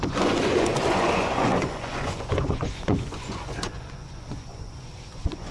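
Plastic pedal boat being boarded: a rustling scrape about half a second in, then several knocks and thumps on the hollow plastic hull as a person climbs in and sits down.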